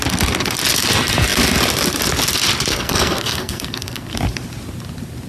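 Clear plastic cover sheet on a diamond painting canvas crinkling and crackling as it is handled, dying away after about four seconds.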